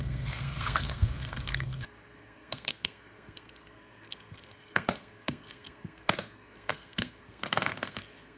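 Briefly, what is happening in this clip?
Glitter slime being pressed and stirred by hand in a bowl, faint handling noises over a steady low hum.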